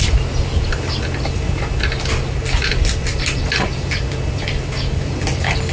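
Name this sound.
handling noise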